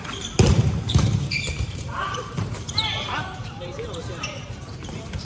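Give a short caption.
Dodgeballs smacking off players and the floor of an indoor gym, about five loud hits spread through, with players shouting and calling out between them.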